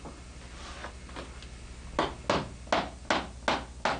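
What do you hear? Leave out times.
Claw hammer driving a nail into a plywood boat panel, tacking it temporarily in place.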